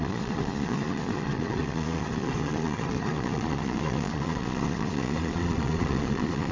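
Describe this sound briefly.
Claas Crop Tiger 40 tracked combine harvester running steadily under load while cutting rice.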